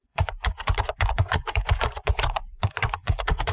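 Typing on a computer keyboard: a quick run of key clicks with two brief pauses.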